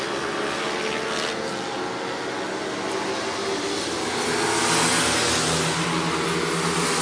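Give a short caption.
Stock pit bikes racing, their small single-cylinder four-stroke engines revving up and down as they accelerate and brake round the track, several engines heard at once.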